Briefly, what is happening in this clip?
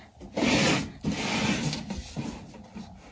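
Sony double cassette deck being handled and turned around on carpet.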